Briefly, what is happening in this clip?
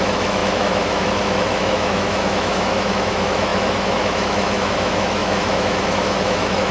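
Nuair Tech Pro portable air compressor running steadily: a 1.5 kW electric motor belt-driving a B2800B twin-piston pump. It is the reduced-noise pump, with a redesigned valve plate and a damped intake filter.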